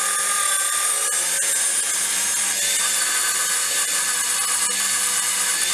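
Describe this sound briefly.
Corded power tool running steadily with a high whine as it cuts through the metal child-seat anchor brackets on a seat frame.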